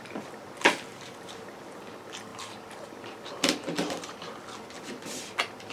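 A person chewing pizza and breadsticks, with scattered short wet mouth clicks and smacks, a few in quick succession near the middle and again later.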